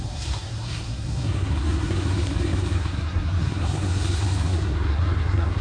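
2022 Ford Bronco Badlands' 2.7-litre twin-turbo V6 engine running with a low rumble and a steady hum, growing louder and steadier after a couple of seconds, then cutting off suddenly just before the end.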